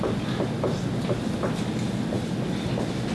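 Dry-erase marker writing on a whiteboard: a run of short taps and squeaks over a steady low room hum.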